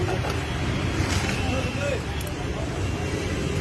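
Busy street ambience: a steady wash of traffic noise with the babble of a crowd's voices in the background.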